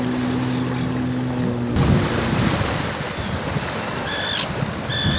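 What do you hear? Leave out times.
Terns calling in groups of quick repeated high notes over the wash of the sea. A low steady engine drone, likely a boat's, runs underneath through the first two-thirds and cuts off abruptly.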